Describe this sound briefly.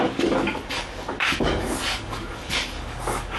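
Scattered, irregular clanks, knocks and sharp clicks from hand tools and parts being worked loose while a car interior is stripped.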